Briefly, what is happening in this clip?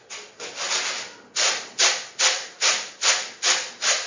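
Split moong dal being winnowed in a woven muram (winnowing tray).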